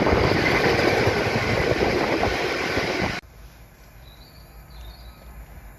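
Loaded freight train of aggregate wagons rolling past, a steady rumble and clatter of wagon wheels on the rails. It cuts off abruptly about three seconds in, leaving only a faint low rumble.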